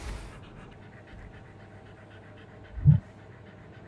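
A dog sniffing rapidly in quick short puffs, after a longer hissing sniff at the start. About three seconds in there is one loud, short, low grunt-like sound, and just before the end a brief rising call.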